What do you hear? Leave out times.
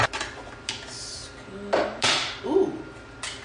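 Scattered knocks and clinks of glass and kitchen utensils being handled on a table.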